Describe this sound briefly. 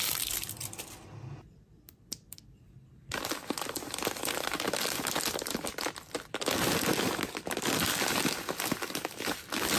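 Plastic candy and snack wrappers being crinkled and torn open by hand. The dense crackling comes in long bouts separated by short pauses.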